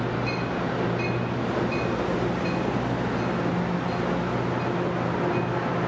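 Amtrak Pacific Surfliner bilevel passenger cars rolling past, a steady rumble of wheels on rail with a low hum underneath. A short high ding repeats about every two-thirds of a second and fades out near the end.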